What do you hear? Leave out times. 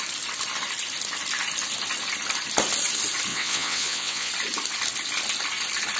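Meat boiling in a large wok of dark liquid.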